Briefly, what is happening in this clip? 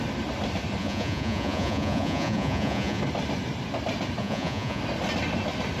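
Indian Railways passenger express hauled by a WAP-7 electric locomotive running through a station without stopping, at a restricted speed.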